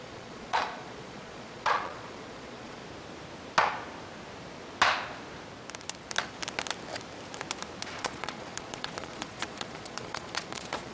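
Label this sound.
campfire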